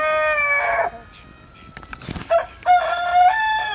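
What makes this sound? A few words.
rooster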